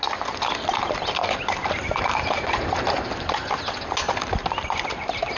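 Hooves of two Chilean horses walking on a wet dirt road: an uneven clip-clop of several hoof knocks a second.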